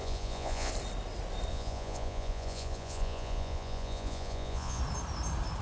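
Outdoor ambience: faint birds chirping over a low wind rumble, with a few faint high clicks scattered through it.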